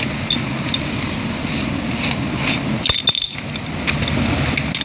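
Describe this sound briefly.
Plastic toy dominoes clicking and clattering as they are handled and pushed into the red plastic cartridge of a toy domino train set.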